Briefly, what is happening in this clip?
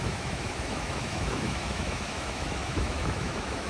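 Small ocean waves breaking and washing up a sandy beach, a steady rush of surf that swells and eases, with wind rumbling on the microphone.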